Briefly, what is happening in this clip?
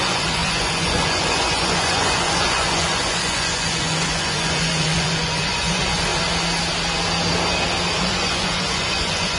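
The small concrete pump's electric motor and hydraulic pump are running, giving a steady hum under an even hiss.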